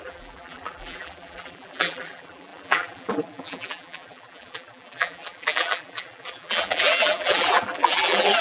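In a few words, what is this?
drill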